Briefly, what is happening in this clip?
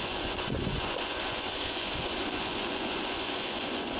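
Steady rushing jet-engine noise from a formation of four jets passing overhead.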